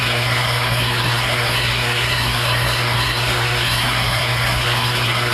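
Steady faint hiss with a constant low electrical hum: background noise of the interview line while the guest's microphone is muted for a sneeze.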